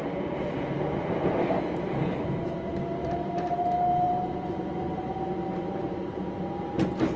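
Onboard a Southern Class 377 Electrostar electric multiple unit running along the line: a steady rumble of wheels on rail, louder at first while another train passes close alongside. A thin whine rises slightly in pitch in the middle, and a few sharp clicks of the wheels over rail joints come near the end.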